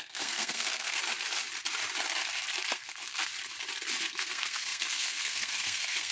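Aluminium foil crinkling and crackling continuously as it is folded and pressed by hand into a parcel around vegetables.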